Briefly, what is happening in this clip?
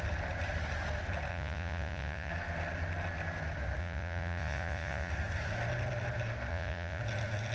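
Multirotor drone's motors and propellers buzzing steadily, heard from the camera on board.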